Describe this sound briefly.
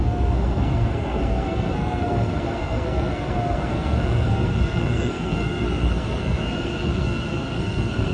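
A Keikyu 1000 series electric train pulling into the platform at slow speed.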